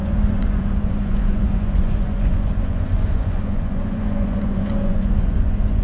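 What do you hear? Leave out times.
Inside an ADL Enviro400 double-decker bus under way.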